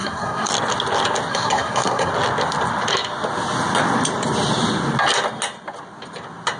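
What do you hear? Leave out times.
Scattered light metallic clicks of a ratchet and spark plug socket as a spark plug is loosened and drawn out of a Kohler Courage engine.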